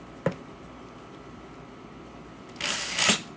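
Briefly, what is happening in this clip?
Power drill driving a 2-inch hole saw into a plastic bucket lid.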